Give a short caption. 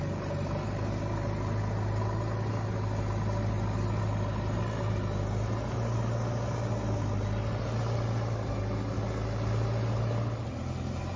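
Diesel engine of a Dynapac double-drum roller running steadily.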